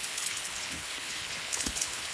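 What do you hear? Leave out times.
Peach wedges sizzling and bubbling in a buttery brown-sugar caramel in a roasting tin while the flambéed mezcal burns off.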